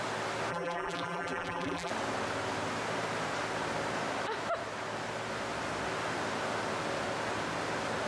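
Steady rushing noise of falling water, unbroken and even in level.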